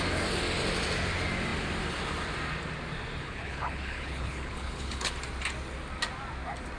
Jiahou Rd., Houli Dist. - On the road
walking on the road, Traffic Sound, Then enter the restaurant
Binaural recordings
Taichung City, Taiwan